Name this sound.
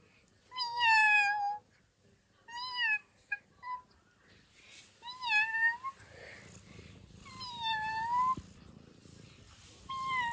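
cat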